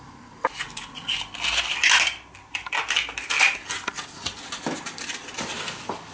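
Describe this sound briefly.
Sandpaper rubbed hard back and forth over a lacquered wooden fishing lure, testing how well its thick lacquer coat holds up. After some lighter handling clicks.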